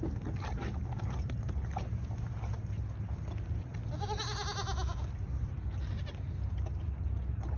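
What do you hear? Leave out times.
Goats bleating.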